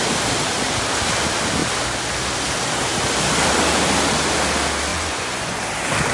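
Small sea waves washing onto a sand-and-pebble beach, a steady rush of surf, with wind rumbling on the microphone.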